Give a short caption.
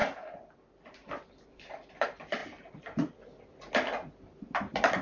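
Kittens scampering and playing on a carpeted floor: a dozen or so irregular knocks, thuds and clatters as they run, pounce and bat plastic toys about.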